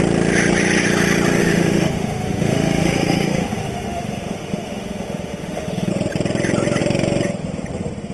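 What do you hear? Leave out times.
Go-kart's small petrol engine running hard at high revs around the track.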